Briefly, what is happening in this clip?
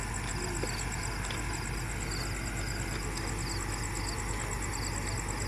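Insects chirping in a fast, even pulse with groups of lower chirps, over the steady low rumble of an engine running.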